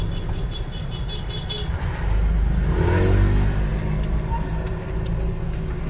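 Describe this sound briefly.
Steady low rumble of a car's engine and road noise heard from inside the cabin while driving.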